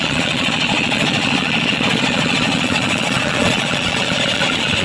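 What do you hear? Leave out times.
Stationary engine running steadily, belt-driving a circular saw as planks of coconut wood are ripped. The saw's hissing cutting noise rises and falls over the engine's even beat.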